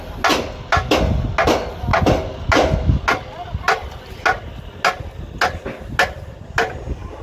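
Hand hammer striking in a steady rhythm at about two blows a second, each blow a sharp crack with a brief metallic ring, as work is done on column formwork.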